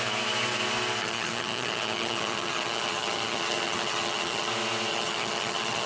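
ProSearch XLF quadcopter drone hovering close by, its motors and propellers giving a steady buzzing hum.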